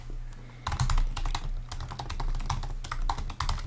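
Typing on a computer keyboard: faint, quick, irregular key clicks starting about a second in.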